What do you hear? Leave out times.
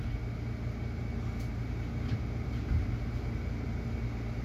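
Steady low mechanical hum of a small gym room, broken by a few sharp metallic clinks and knocks from a cable weight machine's stack and fittings as it is worked.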